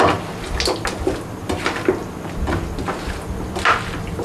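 Hands mixing raw chicken pieces with sliced onion and tomato in a steel plate: wet squishing with scattered clicks against the metal, the sharpest about a quarter second in and near the end.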